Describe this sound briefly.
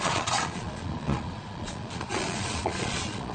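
Silicone spatula stirring meat in a stainless steel pot of boiling water: scattered knocks and clinks against the pot.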